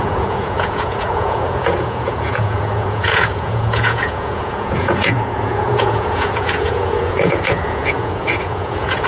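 Steel countersink drill bits being set one by one into the notched slots of an oak box: scattered light clicks and knocks of metal on wood, a few in quick pairs, over a steady low hum.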